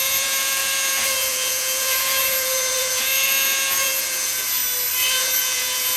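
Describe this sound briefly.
Dremel rotary tool with a diamond grinding stone sharpening a chainsaw chain: a steady high whine that dips slightly under load.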